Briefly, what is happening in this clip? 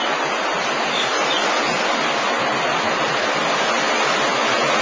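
Steady rushing of ocean surf, swelling slightly now and then.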